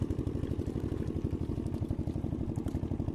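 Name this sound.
engine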